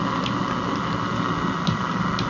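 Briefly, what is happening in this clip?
Model ABe 504 railcar running slowly over the layout's points: its wheels give irregular light clicks at rail joints and turnout frogs, over the model's faint steady motor whine and a low hum.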